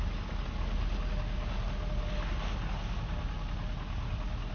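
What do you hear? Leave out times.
A vehicle engine running steadily at low speed, a constant low rumble.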